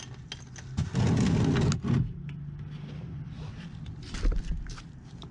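Metal rattle and clinks of a socket wrench being worked at an engine oil pan drain plug: a dense rattle about a second in, a short one just after, and a few more clicks with a low thump near the end.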